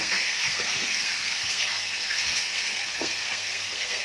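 A steady background hiss, with faint soft clicks and thuds of fingers pulling apart cooked lobster and handling rice on a plate.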